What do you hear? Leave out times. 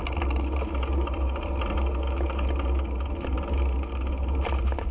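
Motorbike engine running while riding through street traffic, under a heavy low rumble of wind and road noise on the mounted camera, with frequent sharp clicks and rattles.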